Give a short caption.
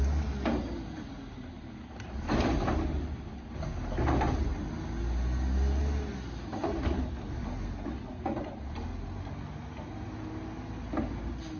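Mack LE front-loader garbage truck's diesel engine revving to drive the hydraulics while its Curotto Can arm swings up over the cab.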